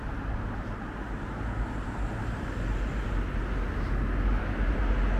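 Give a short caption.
Street traffic passing.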